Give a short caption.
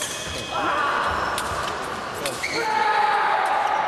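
Fencing bout in a large, echoing hall: repeated thuds and stamps of the fencers' footwork on the piste and sharp clicks and knocks.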